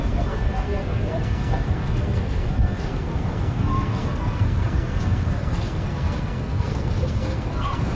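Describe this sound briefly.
Wind rumbling on the microphone of a moving camera.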